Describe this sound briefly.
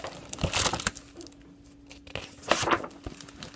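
Pages of a hardcover picture book being turned and handled.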